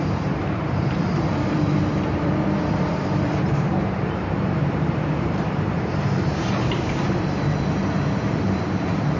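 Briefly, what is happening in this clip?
Injection molding machine running through its cycle.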